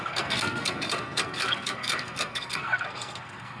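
Hand pitcher pumps being worked quickly to push water down a duck-race pipe, a rapid clicking clatter of about five strokes a second that dies away about three seconds in.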